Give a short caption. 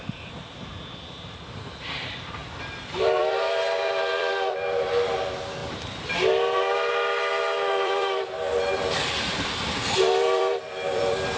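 Steam chime whistle of the Nevada Northern's 1909 Alco 2-8-0 steam locomotive blowing several tones at once in two long blasts, a short one and a final long one, the long-long-short-long grade crossing signal. The approaching train rumbles underneath, and after the last blast its freight cars clatter past close by.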